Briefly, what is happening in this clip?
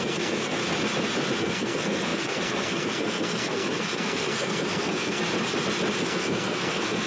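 Freight train of tank cars rolling through a grade crossing: steady, loud noise of steel wheels on the rails with a clickety-clack over the rail joints.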